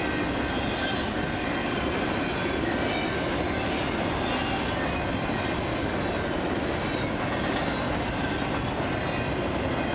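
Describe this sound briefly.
Double-stack intermodal container train's well cars rolling past: loud, steady noise of steel wheels running on the rails.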